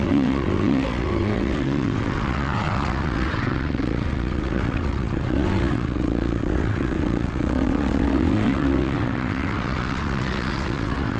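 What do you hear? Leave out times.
Motocross dirt bike engine ridden hard, revving up and down continuously.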